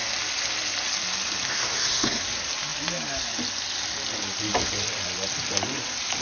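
Sliced onions sizzling in hot oil in a kadai as they are stirred with a spatula, with a few sharp clicks of the spatula against the pan.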